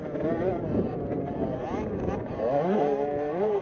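Small two-stroke minibike engine, a KTM 50 SX, revving hard under throttle, its pitch rising and falling as the rider accelerates and eases off. The pitch sags around a second in, then climbs steeply again about three seconds in.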